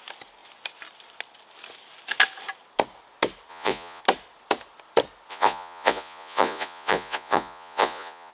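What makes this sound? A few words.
wood chopping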